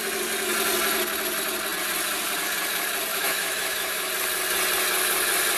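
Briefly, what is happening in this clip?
Engine sound from the onboard sound unit of a 1:16 Tamiya RC Tiger I tank model running continuously, mixed with the model's drive and metal tracks working through deep snow. It grows gradually louder.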